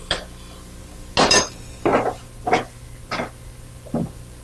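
A utensil clinking against a glass mixing bowl: a single click, then a louder double clink about one and a half seconds in, followed by a few softer, duller knocks.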